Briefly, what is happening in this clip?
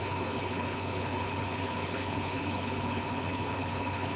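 Steady hiss with a low hum and a thin, unchanging high whine, with no distinct event: background noise of the launch-commentary audio feed between callouts.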